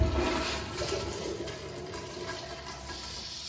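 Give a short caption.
A Sloan Royal 186 flushometer valve flushing a 1990s Kohler Dexter urinal.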